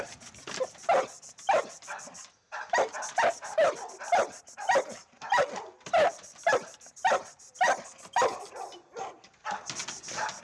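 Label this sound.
dog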